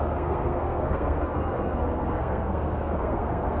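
Steady outdoor background noise with a low, even hum underneath; no club strike or other sharp sound.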